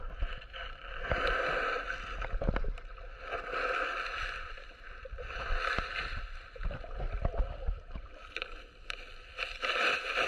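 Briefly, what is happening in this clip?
Shell gravel and sand scraped up and rattled in a sifter in shallow water, with water sloshing.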